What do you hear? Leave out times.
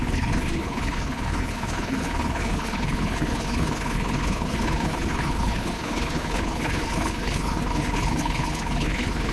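Tractor diesel engine running steadily, its pitch wavering slightly.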